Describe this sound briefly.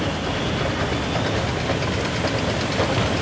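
Steady low rumble of an MRT train running in the underground station beyond the platform screen doors.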